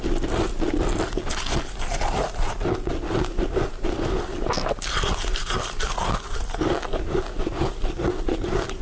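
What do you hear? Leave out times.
Close-miked eating: biting and chewing a crumb-coated spongy cake, with many small crackly mouth clicks at an uneven pace.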